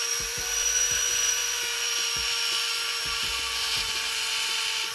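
Chicago Electric angle grinder running steadily, its motor whining over a rough hiss as it grinds down a protruding lug on the front steering knuckle so the brake caliper adapter sits flush.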